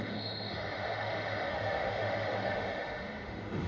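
Arena crowd noise from a volleyball broadcast, heard through a television's speakers, swelling through the middle and easing off near the end over a steady low hum.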